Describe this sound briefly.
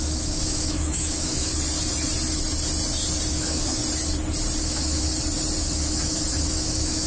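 Steady high hiss over a low hum and a faint steady tone, from endoscopy equipment running during a gastroscopy, with a few short ticks in the hiss.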